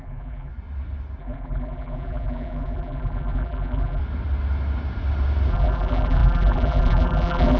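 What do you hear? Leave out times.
Passenger train hauled by an EP20 electric locomotive approaching and passing.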